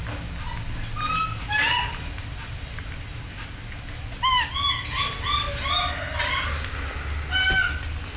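Short, high chirping animal calls: a few single ones at first, a quick run of five or six about four and a half seconds in, and a few more near the end, over a faint low hum.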